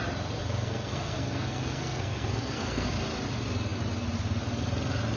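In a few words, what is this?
motorcycle engine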